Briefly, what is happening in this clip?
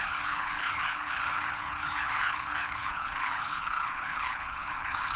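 A large flock of demoiselle cranes calling, many birds at once in a dense, unbroken chorus of overlapping calls.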